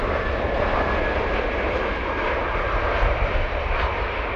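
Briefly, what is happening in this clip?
Jet airliner's engines running loud at close range: a steady rumble with high engine whine tones that slowly fall in pitch.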